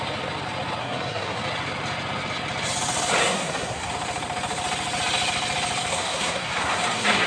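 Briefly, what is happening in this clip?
Engine of a homemade circular sawmill running steadily, its big blade spinning free.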